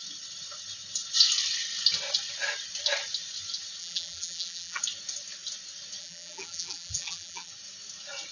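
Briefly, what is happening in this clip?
Ground shallot, garlic and chili spice paste frying in hot oil in a wok.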